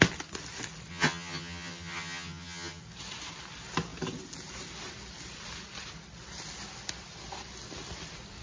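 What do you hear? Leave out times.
Plastic bubble wrap being handled and pulled off, a steady crinkling with several sharp clicks.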